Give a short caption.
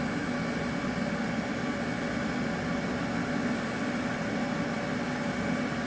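Steady buzzing hum of a pulsed DC TIG welding arc from an Avortec AV6X+ welder, laying a bead on a steel frame rail with filler rod.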